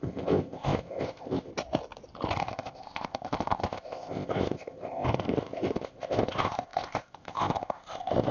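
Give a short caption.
A person biting and chewing crunchy, frosty ice: a dense, irregular run of crisp crunches and crackles as the chunks break between the teeth.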